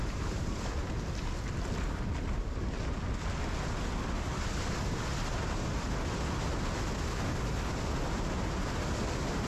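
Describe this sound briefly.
Steady wind noise buffeting a GoPro's microphone over the rush of waves and water around a windsurf board.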